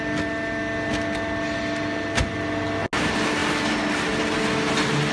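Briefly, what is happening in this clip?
Fully automatic horizontal hydraulic baling press for waste cardboard running: a steady mechanical hum with several held tones over a noisy rush, shifting abruptly a few times.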